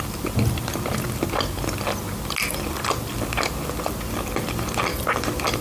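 A person chewing a mouthful of pasta shells in cream sauce: soft, wet, irregular mouth clicks and smacks, with one sharper click about two and a half seconds in.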